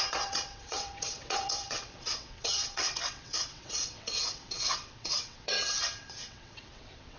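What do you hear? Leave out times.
A metal spoon scraping and knocking against the inside of a stainless steel mixing bowl, spooning crumbly pecan topping out over a cake. Some knocks leave a brief ringing from the bowl.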